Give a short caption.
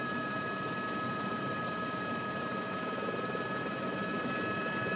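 Helicopter in flight heard from inside its cabin.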